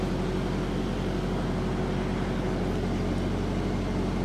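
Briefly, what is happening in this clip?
Engine of an engine-driven welding rig running at a steady speed: a constant low drone that does not change.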